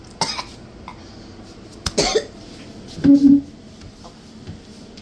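A boy coughing from the burn of a Carolina Reaper pepper he has just eaten: three coughs spread over about three seconds, the last one the loudest, with voice in it.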